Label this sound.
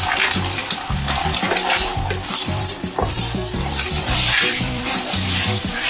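frying eggs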